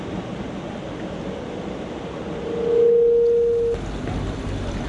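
Steady hiss and rumble of a large indoor pool hall. One sustained mid-pitched tone swells over about two seconds and cuts off abruptly about four seconds in.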